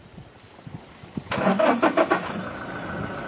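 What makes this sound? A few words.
car engine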